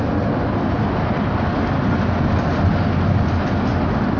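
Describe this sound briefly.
Interior of an SOR NB 18 articulated city bus travelling at speed: a steady drone of engine, tyre and road noise heard from inside the cabin, unchanging throughout.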